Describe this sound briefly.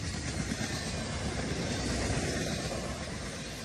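Double-stack intermodal container train passing at track side, its well cars' steel wheels rolling on the rails in a steady rumble.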